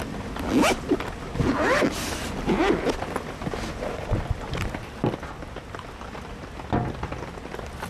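Zipper on a hard-shell zippered carrying case being pulled open around the case in several quick strokes. This is followed by two sharp knocks, about five and seven seconds in, as the case is opened and handled.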